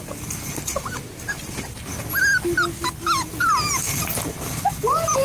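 Rat terrier puppies whimpering and whining in many short, high calls, which grow more frequent in the second half.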